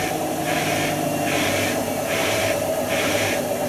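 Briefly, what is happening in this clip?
Hotpoint HF8B593 washing machine winding down from its final 1500 rpm spin: the motor's whine falls steadily in pitch.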